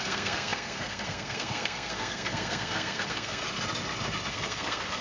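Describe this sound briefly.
Rail-mounted track-cleaning machine working along the track: its engine and cleaning gear make a loud, steady mechanical din as it throws up ballast dust.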